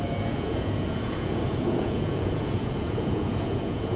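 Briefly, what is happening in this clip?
Steady low rumble of railway-station background noise, with a faint thin high whine over it.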